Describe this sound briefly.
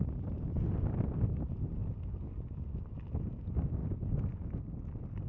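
Wind buffeting the microphone of a camera riding along on a mountain bike.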